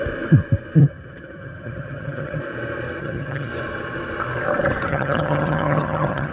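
Underwater sound picked up by a GoPro camera in its housing: a steady hum of several tones, three short loud downward sweeps about half a second to half a second in, and a swelling rush of water in the second half.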